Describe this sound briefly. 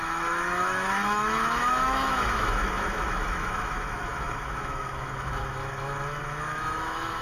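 Snowmobile engine running under way, its pitch rising and falling with the throttle.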